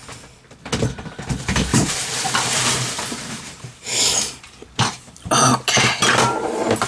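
Rustling, knocks and clatter of small objects being handled and moved about, in irregular bursts.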